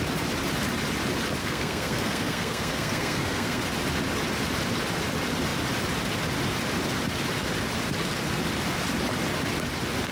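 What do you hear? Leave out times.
A steady, even hiss across the whole range of pitch, rain-like, without breaks or distinct knocks.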